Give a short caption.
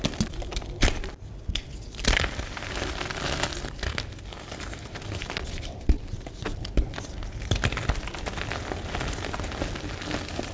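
Green dyed reformed gym chalk crushed and crumbled by hand: a dry, powdery crunching that runs on without a break, broken by frequent sharp snaps as chunks break apart, some much louder than others.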